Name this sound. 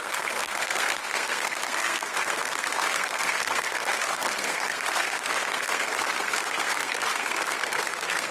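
applause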